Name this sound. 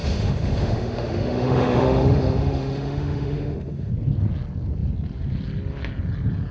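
rally car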